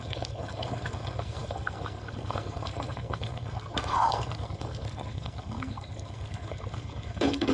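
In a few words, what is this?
boiling curry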